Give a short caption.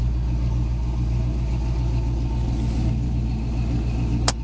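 406 cubic-inch small-block V8 idling steadily with a low rumble, punctuated by three brief sharp clicks.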